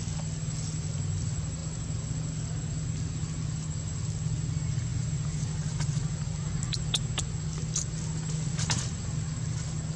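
A steady low droning hum, like a motor running, under a thin high whine. A handful of sharp clicks come in the second half.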